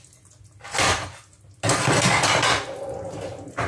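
Wooden spoon knocking against a stainless steel cooking pot while stirring a vegetable stew: one knock about a second in, a cluster of clatters around two seconds in, and a lighter knock near the end.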